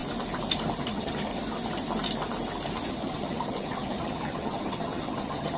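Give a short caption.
Pot of rose petals in water boiling, a steady bubbling hiss with a few faint clicks.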